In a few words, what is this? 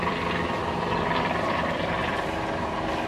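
drone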